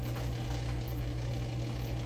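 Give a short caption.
Food frying in oil on the stove: a steady sizzle with scattered small crackles, over a constant low hum.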